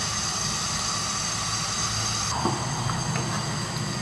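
Cream sauce simmering in a nonstick pan over a gas burner, a steady low hiss as it is cooked down to thicken, with a few soft scrapes of a wooden spoon stirring it.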